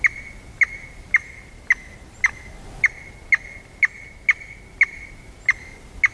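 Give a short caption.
Eaglet calling over and over.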